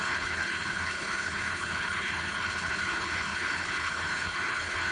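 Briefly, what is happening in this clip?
Live-tooling CNC lathe milling the teeth of an aluminum timing-belt pulley with a finishing end mill. It runs steadily under coolant, with an even high spindle whine over a machine hum.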